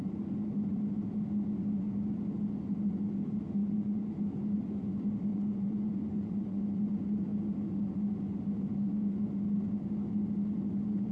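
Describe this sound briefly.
Steady cabin hum of a Boeing 777 holding on the ground with its GE90 engines at idle: an even drone with one strong low tone, unchanging throughout.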